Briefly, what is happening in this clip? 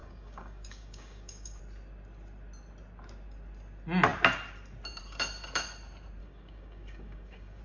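Chopsticks clinking against small porcelain plates and the serving dish while food is picked up and eaten.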